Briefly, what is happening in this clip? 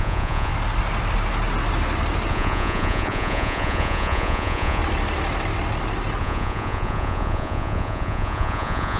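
Motor vehicle noise: a steady low rumble.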